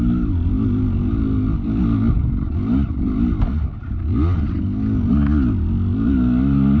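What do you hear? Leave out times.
Dirt bike engine heard from the rider's own bike, revving up and dropping back in repeated bursts as it climbs over rocks, with clatter from the bike jolting over the rocky ground.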